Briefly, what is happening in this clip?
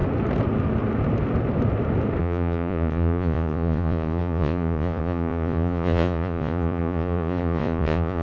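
Steady rumble of road, wind and motor noise from a moped being ridden, with a few sharp clicks or knocks along the way.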